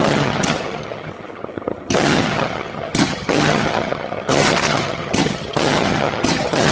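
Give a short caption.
Consumer firework batteries firing in quick succession: dense, near-continuous bangs of shots launching and bursting overhead, with crackle.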